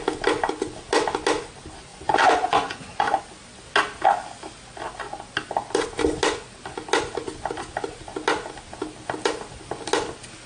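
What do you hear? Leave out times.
Screwdriver working small screws out of the metal case of an avionics control display unit, with irregular metallic clicks, scrapes and clinks of the tool, screws and panel.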